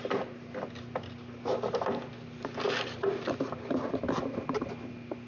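Gloved hand fumbling with a headlight bulb's wiring plug and the plastic parts behind the headlight: scattered light clicks, taps and rubbing, over a steady low hum.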